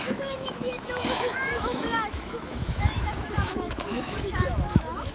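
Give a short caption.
Indistinct voices of children and skaters, over the scraping of ice-skate blades and the rolling of a pram's wheels across the ice.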